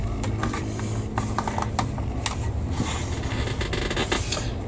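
Scattered light clicks and taps of plastic model-kit hull parts being handled and pressed together on a workbench, over a steady low hum.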